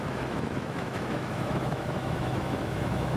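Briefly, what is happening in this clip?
Side-by-side ATV's engine running steadily as it drives along, a constant low hum whose pitch shifts slightly with speed.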